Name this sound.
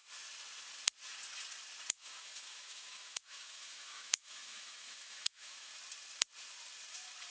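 pellet impact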